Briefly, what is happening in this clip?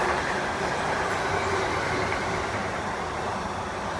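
Electric locomotive hauling a long freight train of double-deck car-transporter wagons, running through past the platform at speed.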